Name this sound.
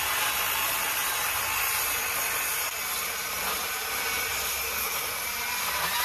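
power tool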